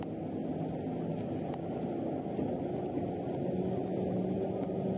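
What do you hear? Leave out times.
A heavy tractor unit's diesel engine running at low speed as it hauls a load, a steady low hum whose pitch edges up slightly, under a dense rushing noise of heavy rain and wet tyres.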